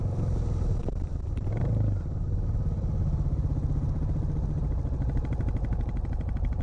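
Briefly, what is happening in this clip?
Royal Enfield Classic 350's single-cylinder engine running under load as the motorcycle climbs uphill.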